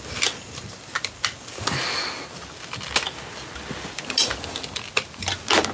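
Plastic parts of a Power Rangers Dino Fury Zord toy clicking and clacking as they are handled and fitted together, in scattered single clicks about a second apart, the loudest two near the end.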